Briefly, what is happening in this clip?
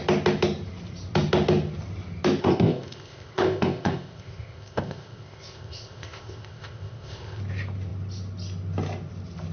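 Potting soil and a plastic planter box being handled by gloved hands: scattered rustles, scrapes and light knocks of plastic over a low steady hum.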